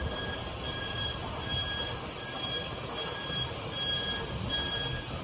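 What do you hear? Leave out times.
Airport electric passenger cart's warning beeper sounding as the cart drives: alternating high and low beeps repeating steadily, over the low hum of the moving cart.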